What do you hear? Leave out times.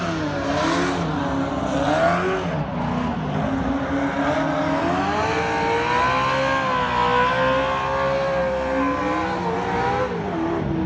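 Off-road race truck spinning donuts on pavement: the engine revs up and down over and over while the tyres squeal and skid.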